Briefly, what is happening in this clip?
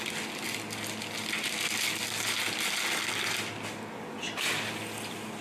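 Liquid poured from plastic bottles over food in a plastic crate.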